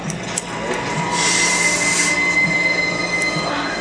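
A hissing, squeal-like sound from a television, with a steady high whine, rises about a second in and lasts about two seconds. A few crisp snips of barber's scissors cutting hair sound along with it.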